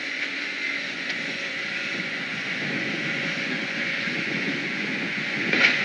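Steady outdoor hiss of wind on an outdoor nest-camera microphone, with one short sharp sound about five and a half seconds in.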